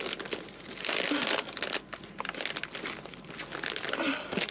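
Plastic grocery packaging crinkling and rustling as hands rummage through a shopping bag, loudest about a second in.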